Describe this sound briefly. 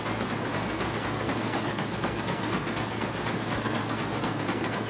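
Fordson tractor engine running steadily under load while it draws a trailed combine harvester, whose cutting and threshing works clatter continuously as it harvests wheat.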